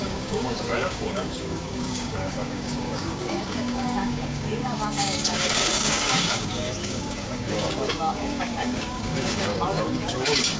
venders and visitors of the flea market at a snack stall talking about family problems, haggling etc.
the city, the country & me: august 22, 2010